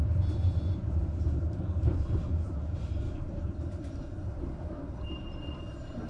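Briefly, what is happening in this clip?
Duewag M6D articulated tram running: a steady rumble of wheels and traction equipment that swells and eases.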